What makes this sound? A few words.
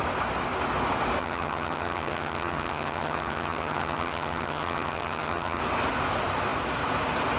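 rain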